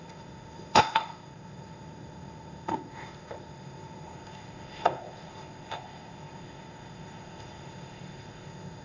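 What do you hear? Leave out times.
The boxy housing of a home-built slow speed carbide grinder being tilted, set down and shifted on a granite surface plate, giving a few separate clunks and knocks.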